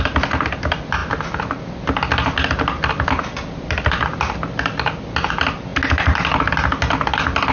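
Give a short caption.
GK61X mechanical keyboard with lubed and filmed Gateron Red Ink V2 linear switches, DSA keycaps and a stainless steel plate, typed on slowly on a desk mat: a steady run of keystrokes with no pauses of more than a moment.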